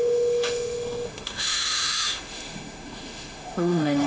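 A steady single-pitched tone that stops a little over a second in, then a loud breathy rush of air about two seconds in as a man smokes a blunt.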